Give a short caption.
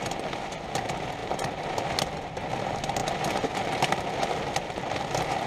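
Thunderstorm.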